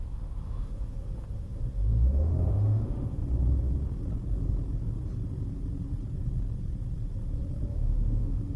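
Maruti Suzuki WagonR AMT driving, heard from inside the cabin as a steady engine and road rumble. About two and a half seconds in, the engine note rises and grows louder as the car accelerates, then settles to a steady drone.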